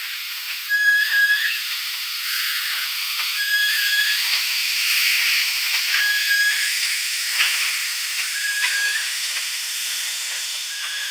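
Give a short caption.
Steam hissing from a century-old British steam locomotive.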